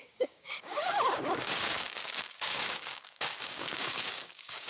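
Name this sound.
plastic wrap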